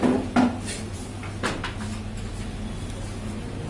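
Two sharp knocks about a quarter of a second apart near the start and a softer one a second later, over a steady low hum.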